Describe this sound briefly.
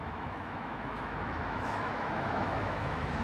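Cars passing on a street one after another, each swelling up and fading away.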